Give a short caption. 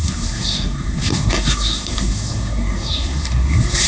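Outdoor ambience with a steady low rumble on the microphone, broken by a few sharp clicks.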